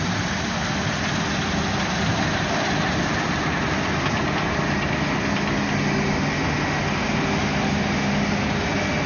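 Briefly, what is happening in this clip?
Claas Lexion 770 combine harvester running as it harvests, with a steady engine hum over a constant mechanical rush.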